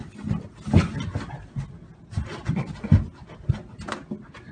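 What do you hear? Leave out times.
A cat's paws knocking and scratching on a cardboard box as it bats at a toy poking through a hole, irregular taps and scrapes with a few sharper thumps.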